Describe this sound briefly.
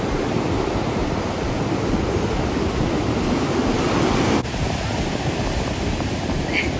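Ocean surf washing onto the shore.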